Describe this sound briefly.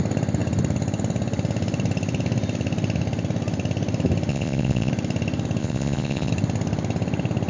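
An engine running steadily.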